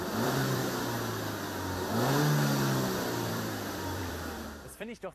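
The Peugeot 308 GT's 1.6-litre turbocharged petrol four-cylinder (THP 205) heard from outside at the exhaust, rising twice in pitch, then dropping away and fading about four and a half seconds in. The real engine and exhaust sound is uniform and unobtrusive, with no artificial sound boost.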